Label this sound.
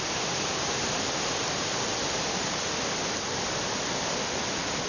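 waterfall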